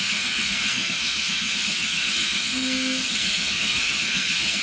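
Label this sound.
steam locomotive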